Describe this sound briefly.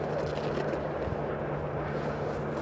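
Steady distant rumble of a freight train running away down the line, with a constant low hum underneath. It fades very slightly as the train recedes.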